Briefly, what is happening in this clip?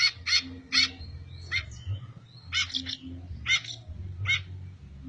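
Pet parrot making many short, sharp chirps and squeaks at irregular intervals, with a few brief gliding calls, over a steady low hum.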